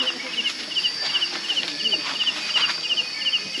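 Crickets chirping at night, short pulsed trills repeating about twice a second in an even rhythm, over a steady high-pitched hum.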